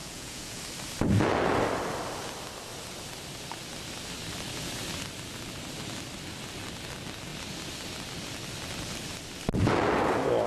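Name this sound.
firecracker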